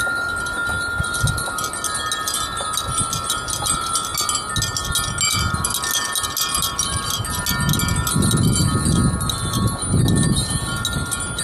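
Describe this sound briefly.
Wind chimes ringing in the breeze.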